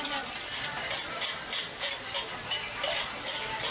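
Fried rice sizzling on a large flat metal pan while two metal spatulas stir it, scraping and clanking against the pan in repeated strokes.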